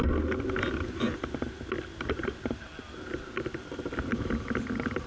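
Motorcycle engines idling with a steady low rumble, over scattered clicks and knocks, with a loud thump at the very start.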